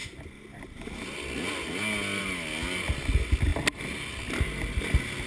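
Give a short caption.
KTM 200 XC two-stroke dirt bike engine revving up and down as it climbs a rough trail, with sharp knocks from the bike hitting rocks and roots.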